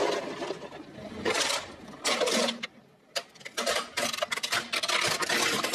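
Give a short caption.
A car tyre rolling slowly over a run of objects and crushing them, including plastic toys, aluminium drink cans and snack packets.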